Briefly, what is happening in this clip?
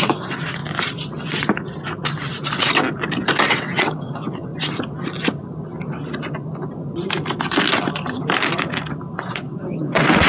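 Paper being handled: a folded ocarina fingering-chart booklet and a card picked up and moved on carpet, giving scattered short rustles and taps.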